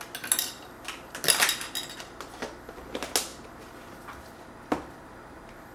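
A spoon clinking and scraping against a cooking pot while kitchen utensils are handled: a run of short clicks and scrapes, with a single sharp click about four and a half seconds in.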